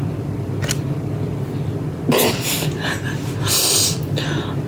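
Short breathy sounds from a person: a brief vocal noise about two seconds in, then a breathy exhale or sniff-like hiss near four seconds, over a steady low room hum.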